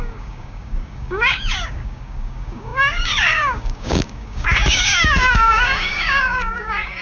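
Ginger cat meowing: three short meows that rise and fall, about a second and a half apart, then one long, wavering meow about four and a half seconds in. A few soft thumps come just before and at the start of the long meow.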